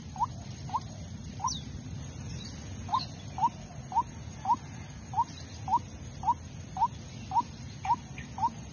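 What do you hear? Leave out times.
White-breasted waterhen calling.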